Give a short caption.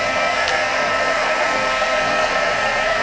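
Handheld craft heat gun running steadily, its fan blowing hot air with a steady whine.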